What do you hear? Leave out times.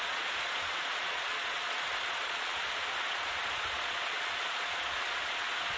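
A steady, even hiss that does not change, with a faint steady whine running through it.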